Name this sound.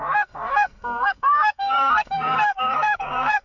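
goose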